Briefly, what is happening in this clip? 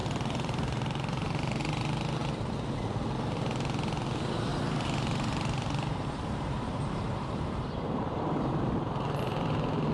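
Road traffic heard from a moving e-bike: the engines of motorcycle sidecar tricycles running close by over a steady rush of wind on the microphone.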